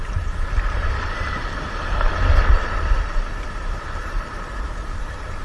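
Wind buffeting the microphone, with a steady mechanical hum under it that swells about two and a half seconds in and then fades.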